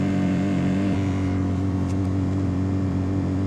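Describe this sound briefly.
Steady electrical mains hum with many even overtones.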